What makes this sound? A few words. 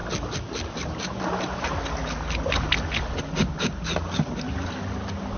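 fish scaling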